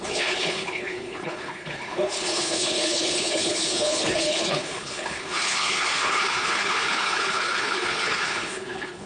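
Kitchen tap running into the sink in two spells of a few seconds each, with a short knock near the end.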